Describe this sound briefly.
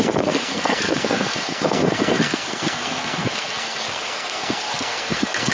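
A metal ladle scooping rice from an aluminium pot and knocking on it in a few sharp clinks, with foil pouches rustling as they are handled and filled.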